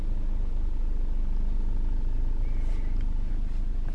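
A steady low mechanical hum, like a motor running, with an even fast pulse and a constant level throughout.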